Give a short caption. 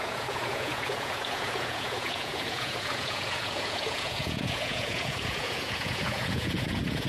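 A steady rushing hiss, like running water.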